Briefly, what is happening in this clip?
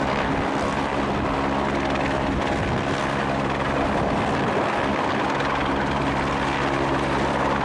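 Light single-engine helicopter hovering with a load slung beneath it on a long line; its rotor and turbine run steadily at a constant pitch.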